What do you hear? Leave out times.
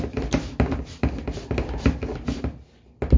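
A used Fram Tough Guard oil filter being turned by hand in an oil filter cutter, the cutter scraping and clicking rapidly as it cuts through the thin steel canister.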